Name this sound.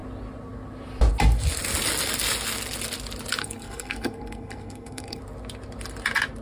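egg cracking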